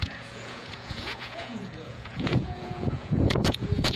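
A thrown phone hitting a hard surface and clattering: several sharp knocks in quick succession near the end.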